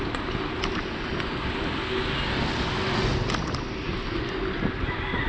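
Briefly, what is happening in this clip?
Steady wind and road noise from riding along a road, with passing traffic and a few short sharp clicks scattered through.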